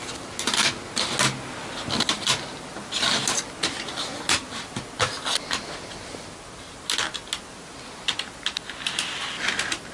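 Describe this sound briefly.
Irregular sharp plastic clicks and clacks of N-gauge Kato Unitrack sections and accessories being handled and set down on a wooden table.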